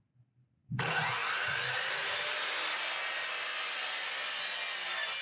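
Electric compound miter saw starting up suddenly about half a second in and running steadily as its spinning blade cuts down through a white PVC board.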